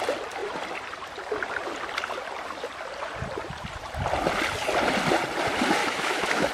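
River water sloshing and splashing as a person wades through it; the splashing grows louder about three and a half seconds in as the wading turns into quick steps through the shallows.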